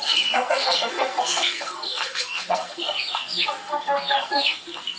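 Chickens clucking, with small birds chirping over them in many quick downward-sliding chirps.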